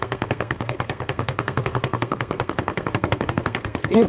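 Leather speed bag being punched and rebounding off its platform in a fast, even rattle of about ten knocks a second, heard faintly.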